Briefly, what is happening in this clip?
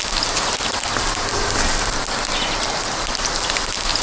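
Minced-meat kebabs on skewers grilling over hot charcoal: irregular sharp crackles and a sizzling hiss, over a steady low rumble.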